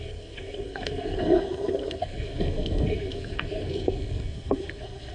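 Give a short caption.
Underwater water noise: muffled, uneven sloshing and gurgling surges with a steady low hum, broken by a few sharp clicks.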